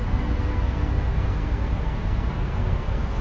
Wrocław Główny - main station ambience track1
Wrocław Główny main station, short snippet of station ambience, heard from a train window
(Sony PCM D50, Primo EM172)